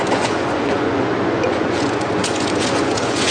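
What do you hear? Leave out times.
Tissue paper rustling and crinkling as it is handled and unfolded in a cardboard box, with scattered light clicks of handling.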